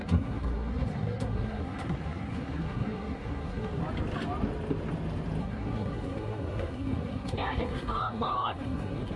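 Open-sided tour vehicle driving along a dirt track, its engine and ride noise a steady rumble heard from on board. A high voice calls out briefly near the start and again about seven and a half seconds in.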